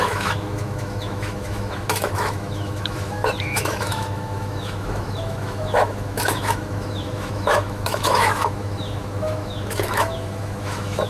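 A spoon knocking and scraping in a clay mortar as pounded green papaya salad is tossed and mixed. The knocks and scrapes come irregularly, about one a second, over a steady low hum.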